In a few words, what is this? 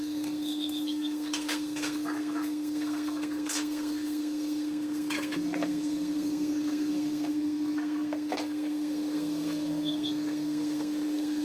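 table saw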